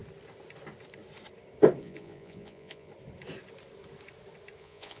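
Scattered light clicks and knocks of drum kit hardware being handled, with one louder dull knock about one and a half seconds in.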